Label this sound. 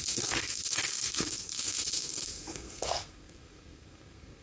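plastic sheet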